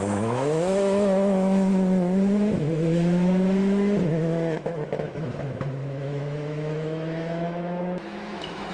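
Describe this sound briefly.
Citroën C3 R5 rally car's turbocharged four-cylinder engine revving hard. The pitch climbs and drops sharply at each quick gear change, and swings rapidly up and down as the car brakes and downshifts between bursts of acceleration.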